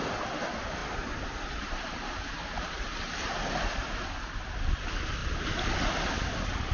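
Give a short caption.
Small waves breaking and washing up on a sandy beach.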